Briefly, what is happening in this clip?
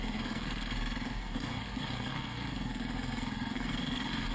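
KTM dirt bike engine running steadily at a moderate pace, its pitch wavering a little with the throttle, with occasional clattering knocks from the bike riding over a rough dirt track.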